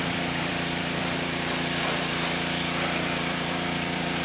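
Small-engine pressure washer running steadily at a constant pitch, with the hiss of its high-pressure spray hitting the car.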